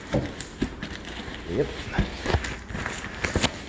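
Cardboard shipping box being handled while a missed strip of packing tape is cut free: several sharp knocks and crackles of cardboard and tape, scattered through the moment.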